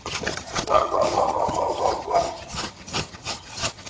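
A dog giving one drawn-out cry of about two seconds, starting about a second in, over a running clatter of sharp clicks and rattles from the bicycle and its handlebar-mounted camera.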